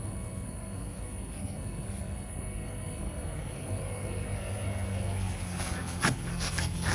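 Night insects, crickets, trilling in one steady high-pitched note over a low steady hum. A few brief clicks come near the end.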